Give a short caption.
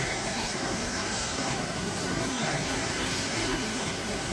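Kiwa Triple V21i-R vertical machining center's spindle running steadily at about 8,000 rpm. It makes an even machine whir with a few faint steady high tones.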